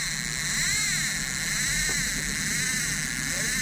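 Boat motor running steadily while under way, with a whine that rises and falls about once a second over the engine's steady hum.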